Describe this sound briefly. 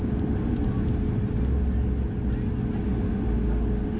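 Boeing 737 MAX 8's CFM LEAP-1B turbofan engines running at taxi power, heard from inside the cabin as a steady low rumble with the airliner rolling along the taxiway.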